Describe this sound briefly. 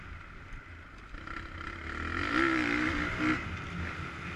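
Motocross bike engine revving hard under acceleration and easing off for corners, in repeated surges with the pitch climbing through each one.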